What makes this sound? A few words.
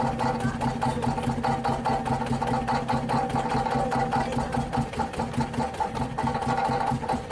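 car engine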